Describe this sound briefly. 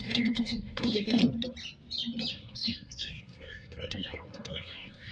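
Small birds chirping repeatedly in quick, varied notes over a low, steady hum.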